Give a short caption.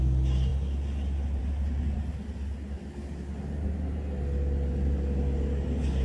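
Diesel engine of small earthmoving machinery running steadily under load, its pitch and loudness shifting now and then, with a few sharp knocks.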